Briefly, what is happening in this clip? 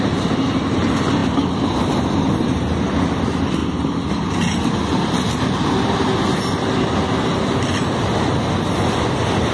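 Freight cars (enclosed autoracks and a tank car) rolling past: a steady rumble and rattle of steel wheels on the rails, with occasional clicks.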